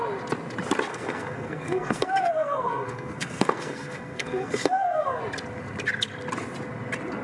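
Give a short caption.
A tennis rally on a hard court.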